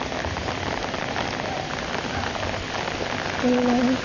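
Rain pouring down in a steady hiss. Near the end a voice begins to sing a held note.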